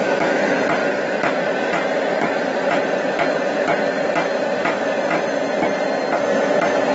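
Hand hammer striking hot steel on an anvil during forging: faint, evenly spaced blows, about two a second, each with a short ring.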